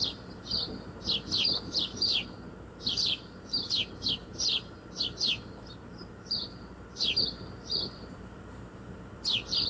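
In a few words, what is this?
pencil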